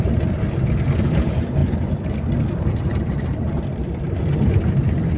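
Steady engine and road noise from a moving vehicle being driven along a road.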